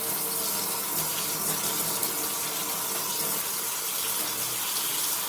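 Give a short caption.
Water running steadily from a shower hose onto a wet dog's coat and into a stainless steel sink.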